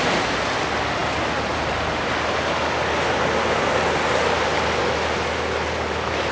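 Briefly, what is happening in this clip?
Ocean surf breaking on rocks and washing into a rocky tide pool.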